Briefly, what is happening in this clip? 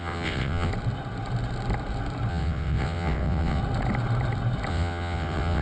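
Mountain bike riding a rough dirt single track, heard from a camera mounted on the bike: a steady low rumble of tyres and wind on the microphone, with frequent clicks, knocks and rattles as the bike goes over bumps.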